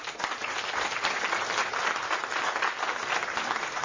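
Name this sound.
audience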